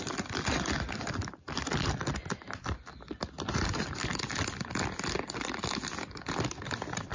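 Clear plastic bag crinkling and rustling as it is handled, a run of irregular small crackles with a short lull about a second in.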